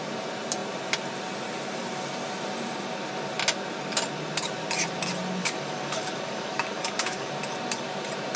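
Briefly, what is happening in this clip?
A metal spatula clinks and scrapes irregularly against a wok as sliced pork and sweet corn are stir-fried, over steady background noise.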